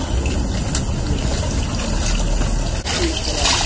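Water trickling from a tap into a plastic basin of leafy greens as the leaves are swished and rinsed in it; the splashing gets louder about three seconds in.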